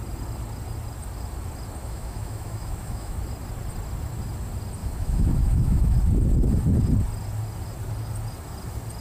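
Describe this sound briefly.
Crickets chirping steadily in a chorus.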